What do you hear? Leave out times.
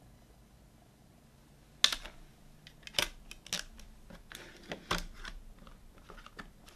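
Plastic CD jewel case being handled.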